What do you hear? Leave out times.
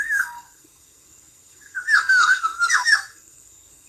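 Black-naped oriole (kepodang) calls: short whistled phrases, repeated in irregular clusters of one to three.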